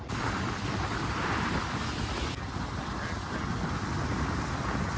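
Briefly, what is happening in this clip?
Royal Enfield Bullet's single-cylinder engine running under way.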